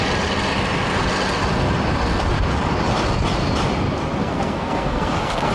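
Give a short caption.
Class 52 'Western' diesel-hydraulic locomotive D1015 'Western Champion', with its twin Maybach diesel engines, pulling away under power with a train of coaches.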